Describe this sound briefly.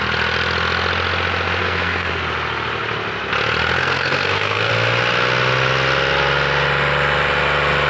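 Diesel tractor engine labouring as it hauls a loaded soil trolley up a sandy slope.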